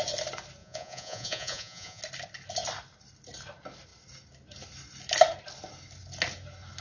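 Fried chutney ingredients being tipped and scraped out of a pan into a stainless-steel mixer-grinder jar: irregular metal-on-metal scrapes and clinks, with the food dropping into the jar.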